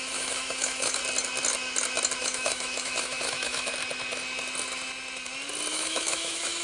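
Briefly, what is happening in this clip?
Electric hand mixer running, its beaters ticking against a glass bowl as they beat egg yolks with mustard, lemon juice and vinegar, the preliminary beating for homemade mayonnaise.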